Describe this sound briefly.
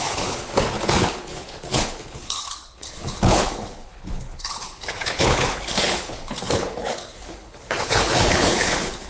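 Knife slicing through corrugated cardboard along the corners of a large box, in repeated scraping strokes of varying length, with the cardboard flexing and rustling as the sides are pulled open and folded down.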